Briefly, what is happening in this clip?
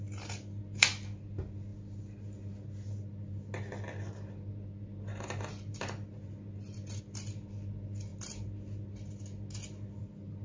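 Large steel tailoring scissors cutting through folded layers of cotton fabric: a string of irregular snips, with a couple of sharper clicks of the blades. A steady low hum runs underneath.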